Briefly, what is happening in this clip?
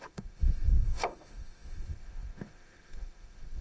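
Kitchen knife slicing a cucumber on a plastic cutting board.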